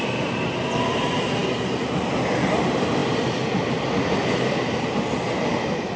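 Electric commuter train rolling slowly past: a steady rumble of wheels on the rails with a few faint whining tones, easing off near the end as the cars go by.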